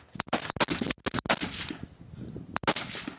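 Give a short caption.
Rapid-fire string on a high-power rifle firing line: the shooter's 16-inch M4-style .223 carbine and the AR-type service rifles beside it fire shot after shot, often two or three close together.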